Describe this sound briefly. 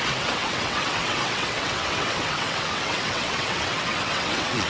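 Steady rain falling, an even sound that holds without a break.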